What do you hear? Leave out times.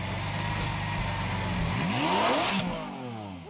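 Lamborghini Aventador's V12 engine idling steadily.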